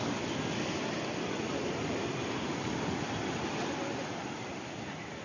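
Sea surf breaking and washing over shoreline rocks: a steady rushing noise that eases slightly near the end.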